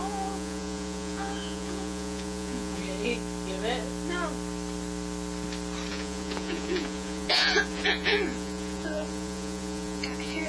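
Steady electrical mains hum with a long row of overtones, with faint voices over it that are briefly louder about seven and a half seconds in.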